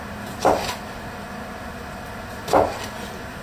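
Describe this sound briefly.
Chef's knife cutting through a lemon into a wooden cutting board.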